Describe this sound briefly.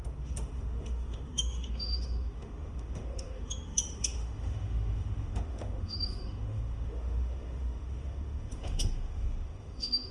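Small clicks and taps of tools and phone parts being handled on a work surface, over a low rumble of handling.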